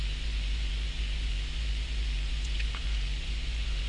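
Steady low electrical hum and faint hiss of the recording's background (room tone), with one faint tick a little under three seconds in.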